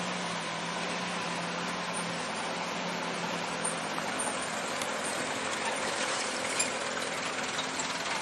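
Loaded dump truck's diesel engine running steadily as it pulls away on a gravel road, its low hum fading after about four seconds.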